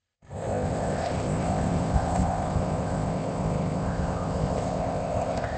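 Dead silence for a moment, then, from about half a second in, outdoor ambience dominated by wind rumbling on the microphone, with a faint steady hum underneath.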